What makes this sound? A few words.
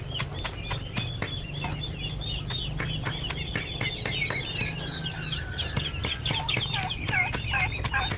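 chopping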